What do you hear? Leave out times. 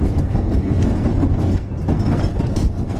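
A kiddie carousel of small fire-truck cars turning: a steady low rumble with irregular rattles and clacks from the ride.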